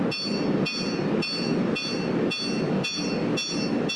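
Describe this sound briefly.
Hand hammer planishing a hot 1085 steel knife blade on an anvil.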